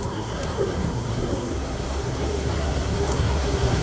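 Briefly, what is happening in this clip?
Mortar and pestle mashing and stirring wet peanut sauce.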